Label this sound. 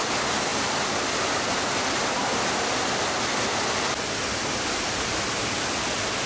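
waterfall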